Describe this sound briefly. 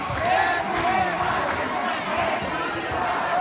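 Spectators cheering and shouting, many of the voices high and childlike, with the sharp thuds of a volleyball being hit now and then.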